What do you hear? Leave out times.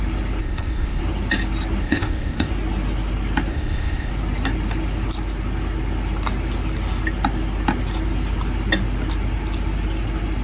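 Eating noodles with chopsticks.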